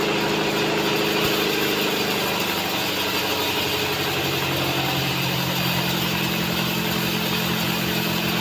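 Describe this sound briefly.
Log band sawmill running steadily as its blade saws through a log.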